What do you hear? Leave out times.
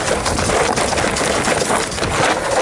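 Enduro mountain bike riding down a dirt trail: the tyres crunch over loose ground and the bike rattles with many small knocks.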